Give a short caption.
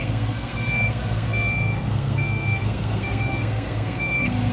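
Diesel engine of a Caterpillar tracked excavator running steadily under working load.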